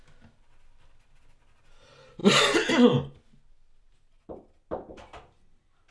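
A man's loud, rough cough about two and a half seconds in, lasting about a second, followed by two short, quieter sounds a couple of seconds later.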